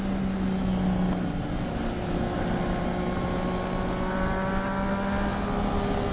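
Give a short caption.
Triumph Street Triple 675's inline three-cylinder engine running at highway cruising speed.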